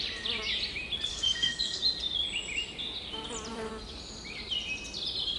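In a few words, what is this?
birds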